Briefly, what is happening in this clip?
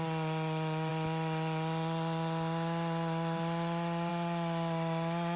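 Farmmac F380 chainsaw, a 72 cc two-stroke copy of the Stihl MS380, running at full throttle while bucking a large log.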